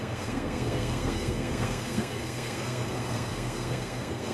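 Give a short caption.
Cabin ride noise of a Class 142 Pacer diesel railbus, heard from inside the saloon: a steady rumble of the underfloor diesel engine and running gear.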